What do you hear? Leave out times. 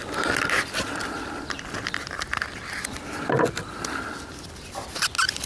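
Hands taking a wristwatch out of its presentation box and handling its steel link bracelet: scattered light clicks and taps.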